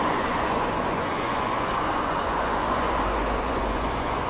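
Road traffic: cars driving past on the street, with a low rumble coming up about two and a half seconds in as one goes by.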